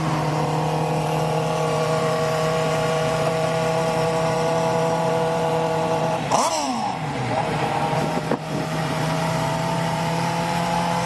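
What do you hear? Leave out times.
Steady drone of engines and road noise at cruising speed, heard inside a car's cabin while a Suzuki GSX-R600 sportbike runs alongside.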